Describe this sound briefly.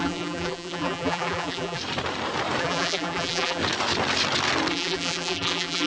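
Small motorcycle engine running steadily under way, its hum shifting a little in pitch, with a constant rushing noise of wind and road.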